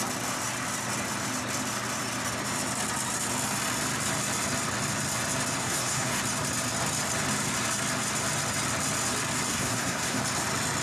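Johnson Model J horizontal metal-cutting bandsaw running steadily with no load: its 110-volt motor and blade running, a little noisy.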